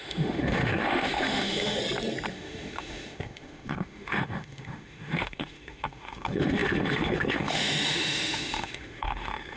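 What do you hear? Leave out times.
Scuba diver breathing through a regulator underwater.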